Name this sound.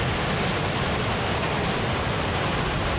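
river rapids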